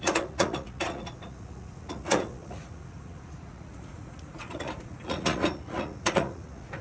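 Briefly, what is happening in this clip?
Metal clicks and knocks from a travel trailer's folding metal entry steps as their adjustable legs are repositioned: scattered sharp knocks coming in short clusters.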